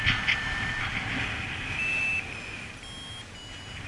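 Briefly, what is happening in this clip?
Paragliding variometer beeping: short tones that jump about in pitch, with a few longer, lower steady tones, the instrument's audio signal of climb and sink. Underneath, the low rush of airflow over the microphone.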